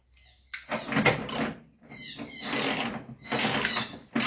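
Socket ratchet wrench clicking as a seat-mounting bolt is tightened, in about four strokes.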